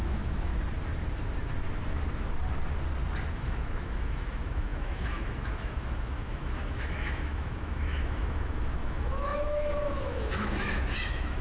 Panevėžys, Lithuania, under the bridge
Standing under the bridge
Panevėžio apskritis, Lietuva